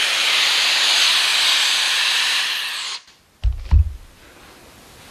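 Shark FlexStyle air styler blowing through its round brush attachment: a steady airflow hiss that cuts off about two and a half seconds in. Two low thumps follow just after.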